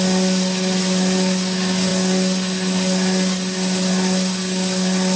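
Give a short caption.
CNC router spindle milling steel with a small end mill: a steady, unchanging hum at one pitch with a faint hiss over it.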